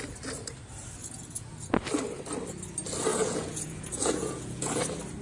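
Hand milking into a steel pail: a rhythmic run of squirts of milk hissing into the milk in the pail, with metal and glass bangles on the milker's wrists jingling at each pull and one sharp clink about two seconds in.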